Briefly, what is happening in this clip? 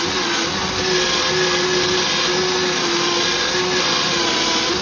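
Cordless drill spinning a foam polishing pad against a cast-aluminium hatchet head, a steady motor tone over the rush of the pad on the metal.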